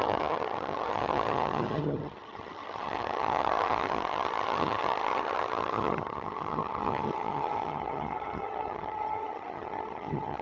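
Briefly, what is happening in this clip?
Passenger train coaches passing at about 110 km/h: a steady, loud rush of wheels on rail with short clicks from the track.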